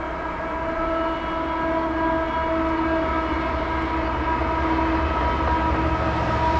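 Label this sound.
diesel locomotive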